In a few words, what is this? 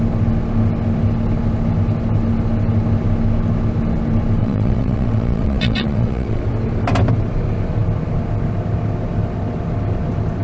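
tractor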